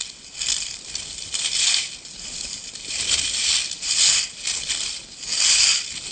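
Skis carving turns on groomed snow: a hissing scrape that swells with each turn, about once a second.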